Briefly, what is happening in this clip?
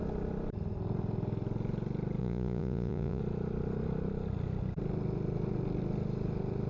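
Single-cylinder four-stroke CG250 engine of an RPS Condor small motorcycle running under way, its pitch shifting in steps several times with throttle and gear changes.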